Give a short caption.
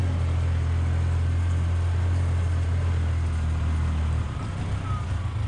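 Engine of a Polaris Ranger side-by-side running steadily as it drives along, a loud low drone.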